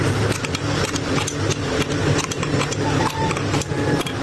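An engine idling steadily at a constant speed, mixed with scattered light clicks and taps of metal parts being handled.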